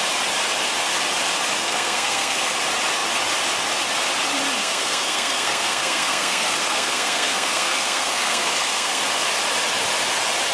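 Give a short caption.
Waterfall plunging into a plunge pool: a steady, even rush of falling water that never changes in loudness.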